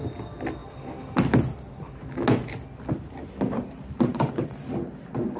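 German Shepherd puppies gnawing raw beef marrow bones: irregular clicks and short scrapes of teeth on bone, the sharpest about two seconds in.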